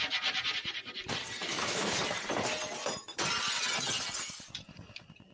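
Window glass being smashed: two long crashes of shattering glass, the first about a second in and the second about three seconds in, after a short rattle.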